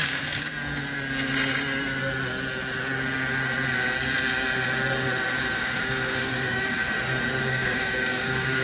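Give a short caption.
Automatic wire-fed arc welder laying a girth weld in the deep groove between a hydraulic cylinder rod and its rod eye. The arc gives a steady hiss over a continuous machine hum.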